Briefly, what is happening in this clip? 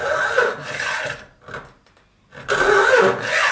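Hacksaw cutting into a brass key blank clamped at the bench edge, in runs of rough back-and-forth strokes.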